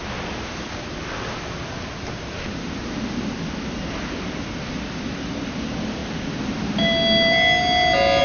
Rotterdam, Beursplein, WTC - a walk through world trade center
A short walk through the Rotterdam World Trade Center.
Starting at the outside elevator stairs, then passing through the main hall with an indoor fountain, passed the elevator room back to the exit. WLD